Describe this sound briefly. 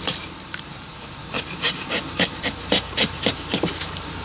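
A bare axe head, gripped in the hand without a handle, chopping and shaving down a wooden handle blank held upright against a log.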